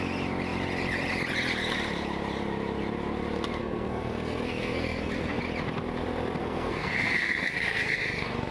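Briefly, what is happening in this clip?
Go-kart engine running hard under the onboard camera, its pitch rising and falling with the throttle through the corners, with short bursts of tyre squeal several times as the kart slides.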